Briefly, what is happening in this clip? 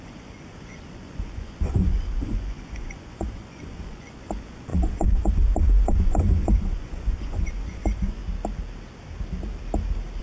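Water sloshing and splashing as a mulloway is held in the shallows and worked back and forth before release.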